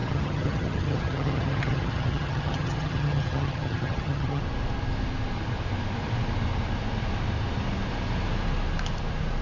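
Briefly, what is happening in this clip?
Bus engine and road noise heard from inside the cabin of a moving bus: a steady low rumble, with a few faint clicks.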